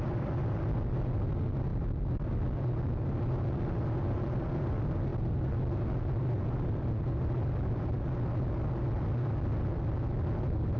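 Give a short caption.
Steady loud low rumble with a constant hum under it.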